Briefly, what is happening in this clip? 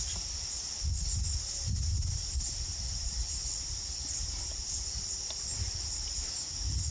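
A steady, high-pitched chorus of insects, broken by low rumbling bumps several times.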